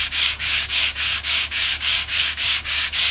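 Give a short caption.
Sandpaper on a hand-held sanding block rubbed back and forth along a wooden board.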